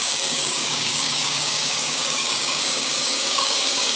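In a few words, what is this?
shower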